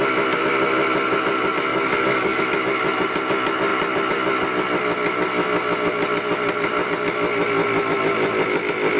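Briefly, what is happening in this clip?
Yamaha Blaster's single-cylinder two-stroke engine idling steadily, its carburetor mixture screw set at about one turn out.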